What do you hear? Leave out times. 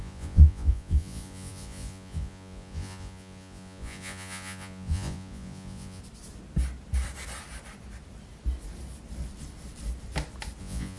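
Cookie dough being worked by hand on a silicone baking mat. A run of dull thumps comes first as the dough is pressed and patted flat.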